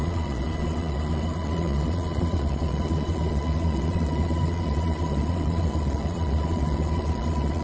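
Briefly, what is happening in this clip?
Helicopter cabin noise from inside the aircraft: a steady low rotor and engine drone with a thin whine held on one pitch, unchanging throughout.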